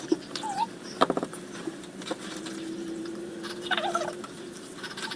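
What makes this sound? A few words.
animal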